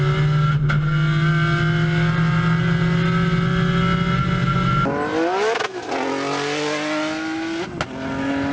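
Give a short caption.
Turbocharged R32 VR6 engine in an Audi S2 coupe under full acceleration.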